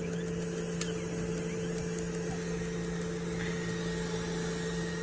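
Steady hum from a Longer LK1 3D printer's cooling fans and motors, running evenly with two fixed low tones.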